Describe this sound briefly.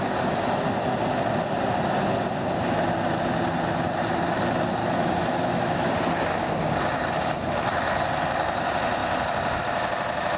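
Scania R620's V8 diesel engine idling steadily.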